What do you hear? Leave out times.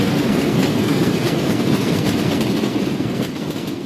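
Massed Holy Week drums, mostly rope-tensioned snare drums, playing together in a loud, dense, continuous roll.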